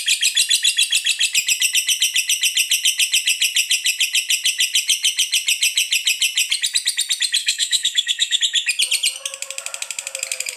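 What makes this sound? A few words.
lovebird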